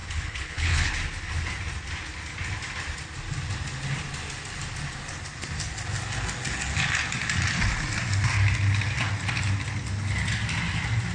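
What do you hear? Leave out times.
Lego 12V electric train (set 7725) running: the motor's steady whir and hum, with light, fast clicking of the wheels over the plastic track.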